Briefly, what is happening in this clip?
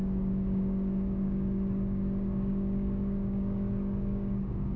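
VW Golf GTI TCR's turbocharged 2.0-litre four-cylinder pulling hard, heard from inside the cabin over tyre and road noise. Its pitch climbs slowly.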